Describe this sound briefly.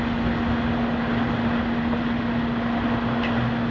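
Storm wind and torrential rain making a steady rushing noise, with a steady low hum running under it.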